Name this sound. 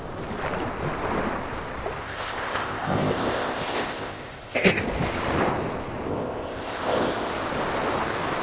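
ocean waves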